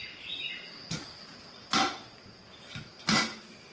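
Steel parts of a motorcycle tire-balancing stand being handled and snapped into place: a light knock, then two sharp metal clicks about a second and a half apart.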